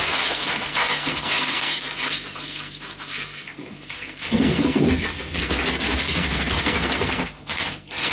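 Paper bag rustling and crinkling as dried linden blossom is shaken through the neck of a large glass jar, with a louder, dull knock about four and a half seconds in.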